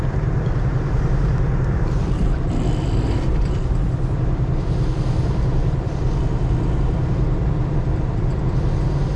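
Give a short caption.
Semi-truck driving at steady road speed: an even, unchanging low drone of engine and road noise.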